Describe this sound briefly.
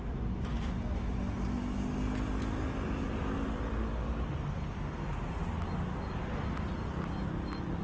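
Road traffic on a city street: a steady low rumble of passing vehicles.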